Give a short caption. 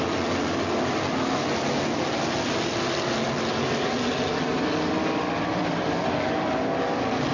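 Several RaceSaver sprint cars' 305 V8 engines running together on a dirt track, a steady blended drone whose pitches waver up and down as the cars circle.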